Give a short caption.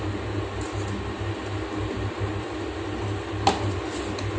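Steady low mechanical room hum.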